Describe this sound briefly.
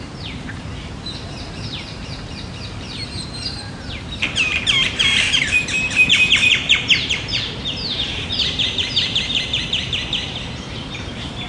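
Birds chirping: a few scattered chirps.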